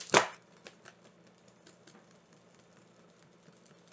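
A tarot deck being handled and shuffled: one sharp slap of the cards about a third of a second in, then faint scattered clicks of the cards.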